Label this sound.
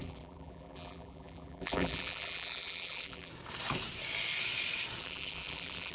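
frying pan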